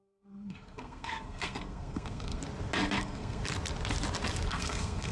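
Clatter and knocks of cooking things being set down on an aluminium folding camp table, with the crinkle of a plastic bag of raw chicken wings being handled. The loudest knock comes about two and a half seconds in.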